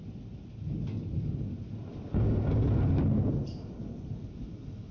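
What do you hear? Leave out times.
Thunder during a thunderstorm.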